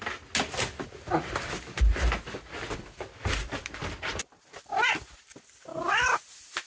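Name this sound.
cat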